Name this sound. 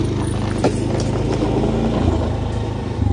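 engine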